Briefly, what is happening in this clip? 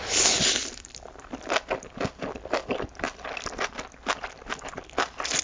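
Close-miked eating of spicy cold jjolmyeon noodles.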